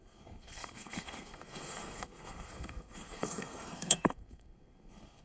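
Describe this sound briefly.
Rustling of a nylon backpack and a folded plastic ground mat as they are handled.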